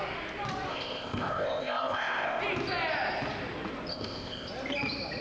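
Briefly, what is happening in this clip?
Basketball being dribbled and bounced on a hardwood gym floor during play, with indistinct shouting voices of players and onlookers echoing through the gym.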